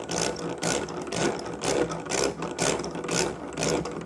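Kilner manual butter churner being hand-cranked at a steady pace: its gears whir and clatter about twice a second as the paddles turn through the cream in the glass jar. The cream is still liquid, at the early stage of churning.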